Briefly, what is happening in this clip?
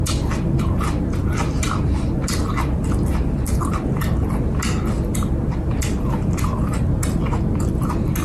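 Close-up mouth sounds of chewing a mouthful of lettuce ssam wrap with bulgogi: many irregular crisp crunches and wet clicks of the lettuce and meat, over a steady low hum.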